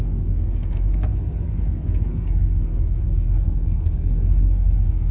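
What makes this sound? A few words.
car engine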